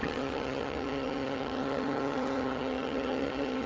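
IBM 5155 portable PC running while it starts up, with its bare floppy drive attached: a steady electrical and fan hum, with one light click about a quarter second in.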